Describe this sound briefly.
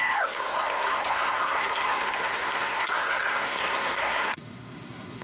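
Theatre audience applauding.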